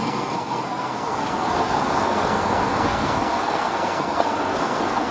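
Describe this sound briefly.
Diesel shunter's engine running as it hauls a rake of goods wagons past, with the wagons' wheels clicking over the rail joints as they roll by.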